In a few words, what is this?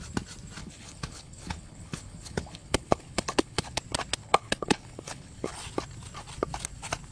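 knocking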